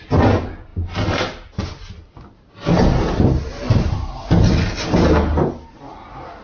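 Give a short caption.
A large fibreglass panel being manhandled upright inside a boat hull, scraping and knocking against the fibreglass interior: a series of short bumps.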